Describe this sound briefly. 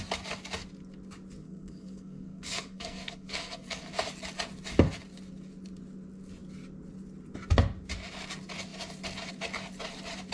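Breadcrumbs rustling and scraping against a plastic bowl as dough rolls are turned and coated in them by hand, with a few short thumps as rolls are set down or the bowl is knocked. A steady low hum runs underneath.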